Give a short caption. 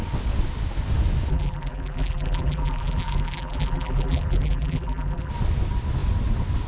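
Wind buffeting the microphone and water rushing past the hulls of an F18 catamaran sailing fast under gennaker.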